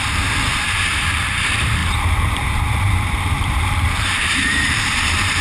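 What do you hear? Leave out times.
Freefall wind rushing loudly over a helmet camera's microphone, falling away as the parachute deploys.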